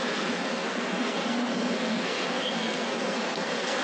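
Many honeybees humming around a frame lifted from an open hive: a steady drone that wavers slightly in pitch.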